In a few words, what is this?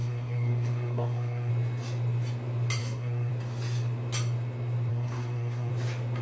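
spatula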